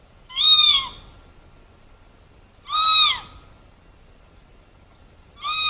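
Cougar calls: three short whistled chirps, each rising then falling in pitch, the last one softer.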